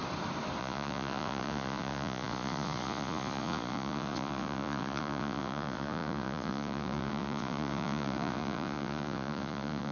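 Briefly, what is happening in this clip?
Steady low engine rumble.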